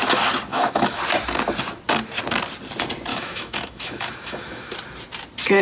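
Small red-handled scissors snipping through a paper craft sheet in a run of short, irregular cuts.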